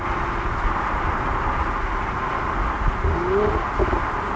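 Mercedes-AMG GLC 43 Coupé driving along at speed: steady tyre and wind noise with a faint, even engine tone underneath. About three and a half seconds in, a short coo-like call glides up and down over the road noise.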